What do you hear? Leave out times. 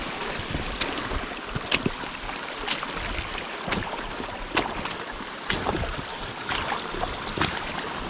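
A small creek running between snowbanks, a steady rush of water, with frequent short crunches and snaps of footsteps in snow and brush over it.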